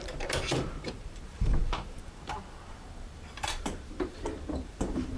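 Short metallic clicks and rattles of a lock being worked on an old wooden door, with a low thump about one and a half seconds in. Near the end the door is pulled open.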